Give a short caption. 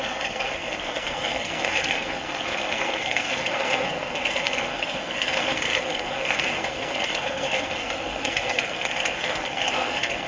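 A field of stock-car V8 engines running together, heard as a thin, rattling drone played off an old vinyl record, with a few sharp clicks from the record surface. The engine sound grows slowly louder.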